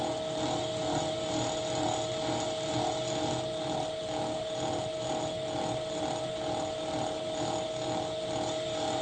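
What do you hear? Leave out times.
Ajax horizontal milling machine starting up.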